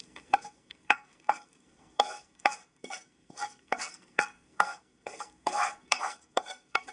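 A utensil scraping and tapping against a metal frying pan over and over, about two to three strokes a second, each with a short metallic ring, as cooked ground-meat filling is scraped out of the pan.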